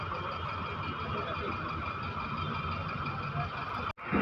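Bus engine and road noise heard from inside the moving bus: a steady drone with a low rumble. It cuts out for an instant near the end.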